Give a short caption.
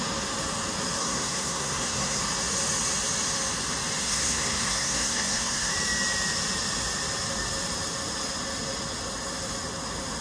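The twin Pratt & Whitney F119 turbofans of an F-22 Raptor whining and hissing steadily at low power.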